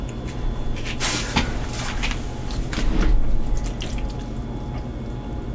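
Chopsticks stirring and lifting jajangmyeon noodles coated in thick black-bean sauce in a bowl: wet, sticky squelches with light clicks, loudest about three seconds in.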